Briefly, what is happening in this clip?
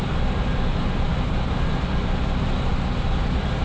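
Two Niigata DMF13HS diesel engines of a KiHa 54 railcar idling while the railcar stands still, heard from inside the passenger cabin as a steady low hum.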